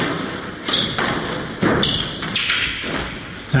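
Squash ball rally: a hard rubber squash ball struck by rackets and hitting the court walls, with sharp knocks about a second apart.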